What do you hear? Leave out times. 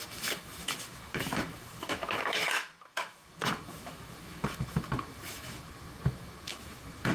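Light clicks and taps from hands working a clear acrylic stamp, inking it and pressing it onto a paper card, with a little crinkling of clear plastic packaging.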